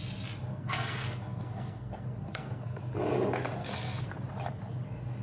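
Plastic screwdriver-and-socket set case being picked up and handled on a wooden tabletop: a few short scrapes and rustles, then a sharp click near the end, over a steady low hum.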